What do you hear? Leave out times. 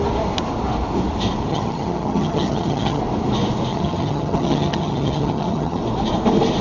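Running noise of an electric commuter train heard from inside the car: a steady rumble of wheels on rails, with a couple of sharp clicks.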